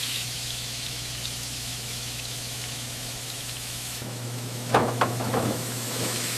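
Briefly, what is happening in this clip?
Beef burger patties sizzling on a hot grill.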